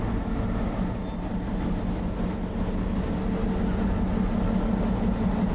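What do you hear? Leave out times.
Diesel freight locomotives running close by: a loud, steady low engine drone with a throbbing rumble.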